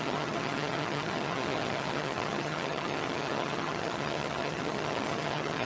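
Steady, even background hiss with a faint low hum underneath, unchanging throughout, with no distinct sounds standing out.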